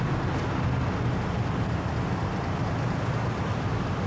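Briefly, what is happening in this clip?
Road traffic running steadily, with engines and tyres.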